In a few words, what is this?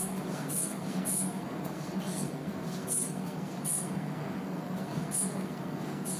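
blood pressure cuff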